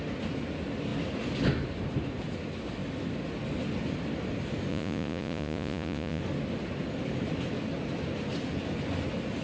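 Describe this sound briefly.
Subway train running along elevated track, heard from inside the car: a steady rumble of wheels and motors with a few sharp clacks over the rail joints.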